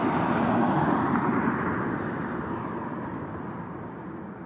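A vehicle passing by: a rushing noise that peaks about a second in and then slowly fades away.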